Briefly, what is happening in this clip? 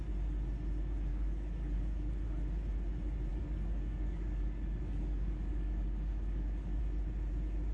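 Steady cabin noise of an Airbus A320 in flight on its way in to land: a deep engine and airflow rumble heard from inside the cabin.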